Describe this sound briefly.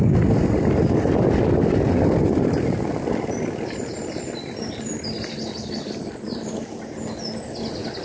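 Bicycle ride recorded on a handheld camera.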